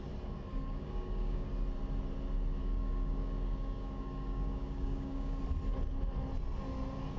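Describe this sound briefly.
Caterpillar 316E excavator's diesel engine running at full throttle in economy mode, heard from inside the closed cab, a steady drone that swells and eases a little as the bucket digs.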